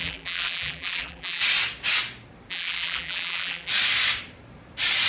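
An aerosol can of spray snow, sprayed in about ten short hissing bursts with brief gaps between them: touching up the flocking on an artificial Christmas tree after a second coat.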